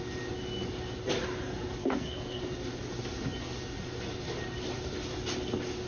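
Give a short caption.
Interior sound of a Hankyu 7000 series field-chopper-controlled train car with the air conditioning off.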